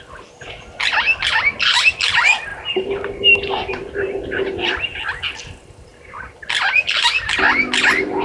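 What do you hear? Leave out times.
African wild dogs twittering: bouts of short, high-pitched chirps and squeaks with brief pauses between them, the excited social calls of pack members close together.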